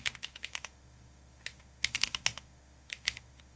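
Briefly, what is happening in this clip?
Typing on a Kyria58 split mechanical keyboard with lubed Drop Holy Panda tactile switches and DSA keycaps.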